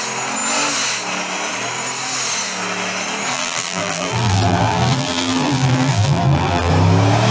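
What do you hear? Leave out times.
Single-turbocharged Pontiac Trans Am engine revving hard through a burnout, its pitch swinging up and down over and over as the rear tyres spin.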